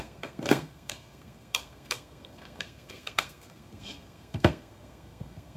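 Irregular sharp clicks and taps of hard plastic, about nine spread over a few seconds, the loudest about half a second in and near four and a half seconds in: an ink pad in its plastic case and a clear acrylic stamp block being handled and tapped together during inking.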